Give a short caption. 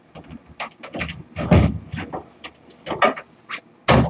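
A string of irregular knocks and thumps.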